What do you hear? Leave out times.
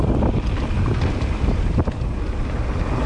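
Wind rushing over a body-mounted action camera's microphone as a mountain bike descends a dirt trail, with the tyres rolling over dirt and short knocks and rattles from the bike over bumps.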